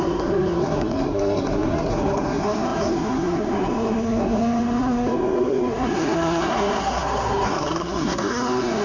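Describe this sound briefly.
Porsche 911 SC race car's air-cooled flat-six engine, heard from inside the cabin, running hard under full throttle.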